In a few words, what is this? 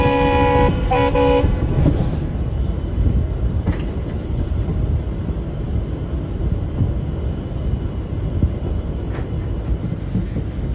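train horn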